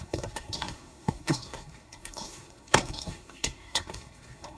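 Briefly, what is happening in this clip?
Hand working chunks of seasoned goat meat around a stainless steel bowl: irregular knocks and rubbing of meat against the metal.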